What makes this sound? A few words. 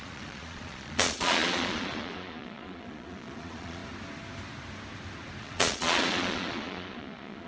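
rifle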